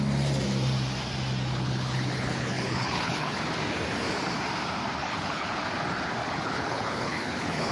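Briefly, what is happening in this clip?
Steady road noise from a car driving along a highway, tyre and wind noise without a break.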